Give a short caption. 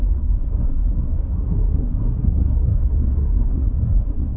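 Volvo 740 GL driving at a steady cruise: a constant low rumble of engine and road noise with no changes in pace.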